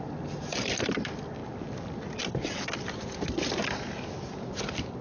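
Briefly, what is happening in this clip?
Scattered knocks, clicks and scrapes of hands handling a fish and gear against a plastic fishing kayak, over a steady low rumble.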